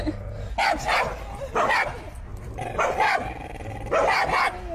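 A dog barking repeatedly, short sharp barks roughly a second apart.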